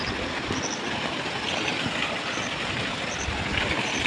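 Steady rush of water pouring from a village spring spout (dhara), with short high chirps now and then and a single click near the end.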